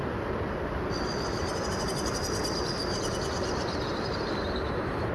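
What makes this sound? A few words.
animal call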